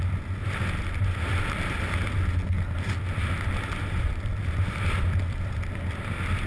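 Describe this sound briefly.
Skis running through deep fresh powder, a rushing, uneven swish with wind against the camera microphone.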